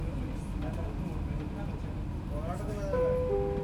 Bur Dubai - Dubai - United Arab Emirates - Dubai Metro - Heading Khalid Bin Al Waleed Station
Interior recording inside the metro cabin, from the Karama Station to one near Burjuman Center.
15 October 2011